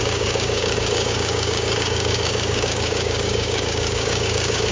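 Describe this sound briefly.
MK5 Golf GTI's turbocharged 2.0-litre four-cylinder idling steadily, warm at operating temperature.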